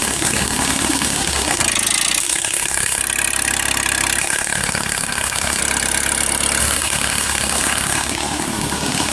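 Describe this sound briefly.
Straight-piped Farmall H tractor's four-cylinder gasoline engine running while the tractor is driven.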